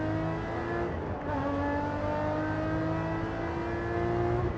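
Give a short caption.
Porsche race car engine accelerating hard through the gears. The revs climb in each gear.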